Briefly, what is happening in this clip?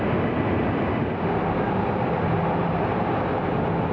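Boeing 737-800's CFM56-7B jet engines running with a steady, continuous rush.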